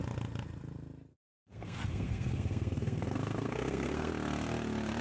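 Side-by-side UTV engine running as the machine crawls over rock, with a few sharp clicks early on. The sound drops out briefly about a second in, then the engine comes back with a throbbing, wavering note.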